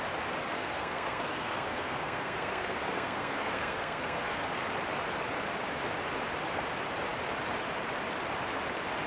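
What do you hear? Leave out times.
Fast, shallow mountain-stream rapids rushing and foaming over rocks: a steady, unbroken rush of water.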